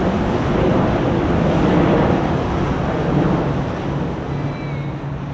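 Water rushing and churning along the hull of a passing cabin cruiser, with wind noise on the microphone. From about halfway in, a steady low boat-engine hum comes through as the rush fades.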